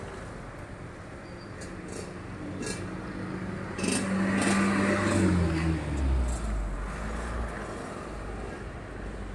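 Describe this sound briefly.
Street traffic, cars and motorcycles driving past.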